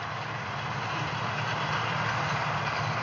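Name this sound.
vehicle engine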